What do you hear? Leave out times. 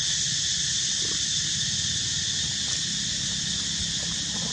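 Steady high-pitched insect drone over a low rumble.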